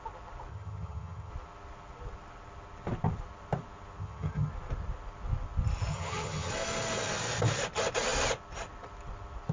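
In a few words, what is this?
cordless drill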